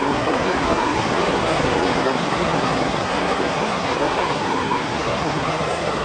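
Steady outdoor rushing noise, even and unbroken, like moving water or wind.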